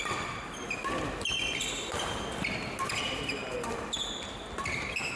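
Doubles badminton rally: sharp racket strikes on the shuttlecock about once a second, with sports shoes squeaking on the court floor between the hits.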